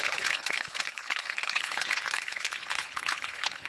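Spectators' applause at a tennis match as a point ends: many hands clapping quickly and densely, thinning out near the end.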